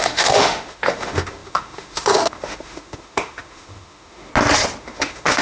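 A metal spoon scraping and clicking against plastic takeout containers and a mixing bowl as rice and seasoned cockles are scooped in. It comes as a series of short scrapes and clicks, the loudest about half a second in and another near the end.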